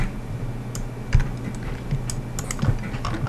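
Scattered clicks from a computer keyboard and mouse in use, with a soft thump a little under one and a half seconds in.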